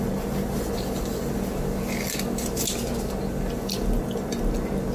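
A person chewing a fried egg roll, faintly, with a few short crunching clicks about a second apart past the middle, over a low steady hum.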